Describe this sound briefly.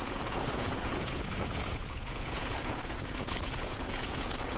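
Mountain bike descending a loose, rocky trail: a continuous rush of wind on the microphone mixed with tyres crunching over gravel and the bike rattling over rocks.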